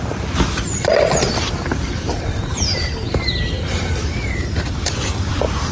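A few short, high bird chirps that glide down in pitch, in an open garden, with one brief louder sound about half a second in.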